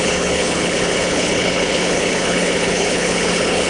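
Paint spray gun spraying: a steady hiss of compressed air over the even hum of a running motor in a spray-painting workshop.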